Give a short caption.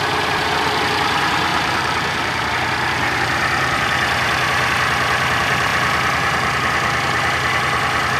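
Geo Metro XFI's 1.0-litre three-cylinder engine idling steadily, heard up close in the open engine bay.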